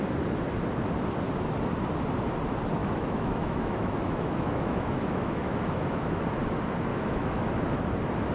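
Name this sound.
ocean surf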